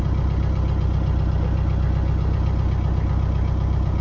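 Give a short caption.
Narrowboat's diesel engine running steadily with an even chugging pulse, the boat moving slowly under way.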